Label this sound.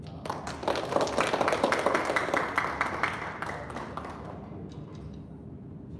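applause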